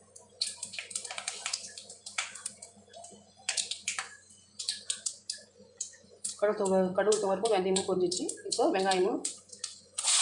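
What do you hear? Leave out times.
Tempering seeds crackling in hot oil in an aluminium kadai, with scattered sharp pops.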